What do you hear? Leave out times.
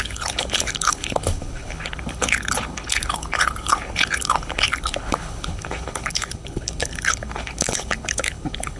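ASMR mouth sounds close to a microphone: rapid wet clicks and smacks of lips and tongue.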